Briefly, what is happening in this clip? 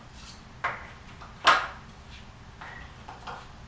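Numbered cards being hung on the pegs of a pegboard and handled against each other, giving a few light clicks and knocks.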